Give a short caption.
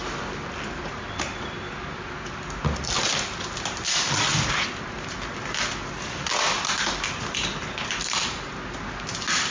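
Cardboard box being torn open by hand.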